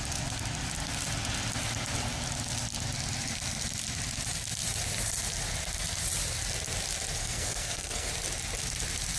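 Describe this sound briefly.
Burning stubble crackling in many sharp ticks over a steady low rumble.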